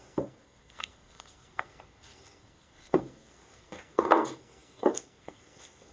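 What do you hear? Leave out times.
Metal plates and hand tools knocking and clinking as they are handled and set down on a workbench, in scattered single knocks.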